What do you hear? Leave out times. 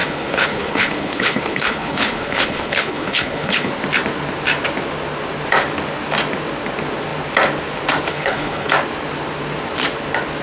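Kitchen knife chopping green chili peppers on a wooden cutting board.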